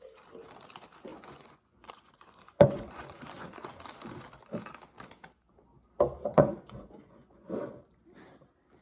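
Crinkling and rustling of handled packaging, broken by knocks on a wooden tabletop: one sharp knock about three seconds in and two quick knocks about six and a half seconds in, as a plastic cup is set down on the table.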